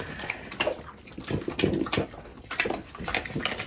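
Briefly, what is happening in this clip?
A dog eating cake off a plate: irregular wet smacking, licking and chewing clicks.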